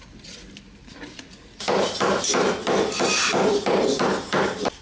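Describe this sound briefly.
Hands patting and slapping a ball of roti dough flat on a floured wooden plate.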